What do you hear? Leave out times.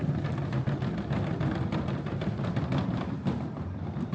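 Hard plastic wheels of a push-along children's ride-on toy car rolling over block paving: a steady rattling rumble.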